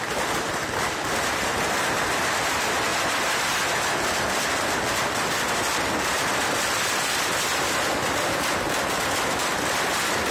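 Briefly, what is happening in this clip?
Firecrackers bursting at ground level in a continuous rapid-fire stream of bangs that never lets up.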